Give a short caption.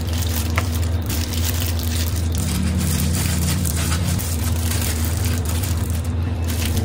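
Crinkling and rustling of a thin plastic food-prep glove and dry breadcrumbs as egg-dipped, bread-wrapped sausages are pressed into the crumbs, over a steady low hum.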